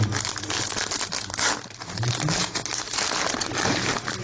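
Trading card pack wrapper crinkling and tearing as it is opened by hand and the cards are pulled out: a dense, irregular run of crackles.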